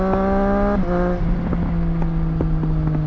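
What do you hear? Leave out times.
2024 Triumph Street Triple RS's 765 cc inline-three running through a Zard titanium exhaust under way.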